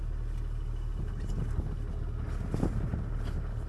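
Four-wheel drive travelling on a dirt track, heard from inside the cab: a steady low engine and road rumble, with a few short knocks and rattles from the bumpy track, the clearest about three seconds in.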